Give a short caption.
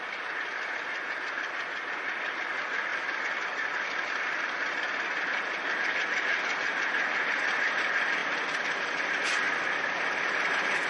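Conrail freight train led by two diesel locomotives approaching, its engine and wheel-on-rail noise growing steadily louder.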